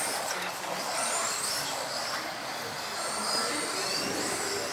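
Electric radio-controlled racing cars running on the track, several motors whining high at once, their pitch rising and falling as they accelerate and slow through the corners.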